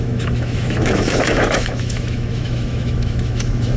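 Paper and fabric rustling and light handling noises as a transfer sheet is laid on a hoodie on a heat press platen and smoothed by hand, loudest about a second in, over a steady low hum.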